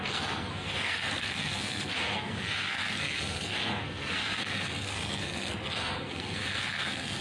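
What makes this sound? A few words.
gritty powder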